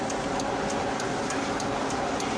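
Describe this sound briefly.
Car interior noise: engine and tyre noise held steady while the car takes a curve.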